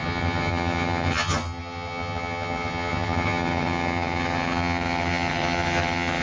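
A pneumatic nail gun fires once about a second in, a quick double clack, driving a finishing nail through beadboard. Under it an air compressor hums steadily.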